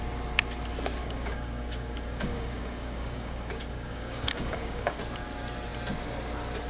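Light scattered clicks and knocks of wooden cabinet doors and their metal knobs being handled, opened and closed, over a steady low hum.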